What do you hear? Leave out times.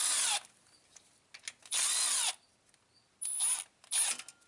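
Cordless power tool with a socket spinning bolts out of the engine's front timing components in short runs.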